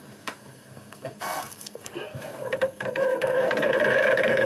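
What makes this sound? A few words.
syringe pump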